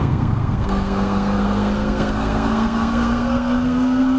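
Motorcycle engine under way with wind rush. About a second in, the revs step up suddenly, then climb slowly and steadily as the bike accelerates.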